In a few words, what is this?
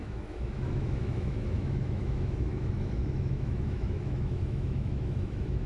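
ship engine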